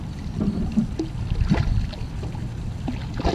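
Water lapping against a plastic kayak hull, with wind rumble on the microphone and a few short knocks and clicks. Near the end comes a splash as the hooked Chinook salmon thrashes at the surface beside the boat.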